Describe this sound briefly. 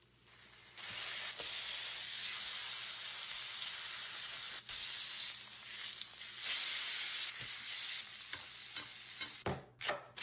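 Kitchen knife chopping fast and evenly on a wooden cutting board.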